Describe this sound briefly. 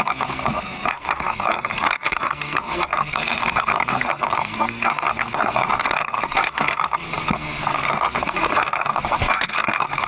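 Stand-up jet ski running at speed, its engine pitch rising and falling, with water spray and the hull slapping on the chop.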